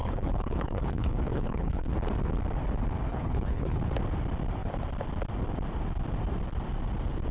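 Wind buffeting the camera microphone in a loud, steady rumble, with a few faint clicks now and then.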